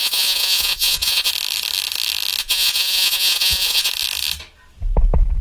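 Wire-feed welder arc crackling steadily while welding plates together, cutting off suddenly about four and a half seconds in. A low thud follows near the end.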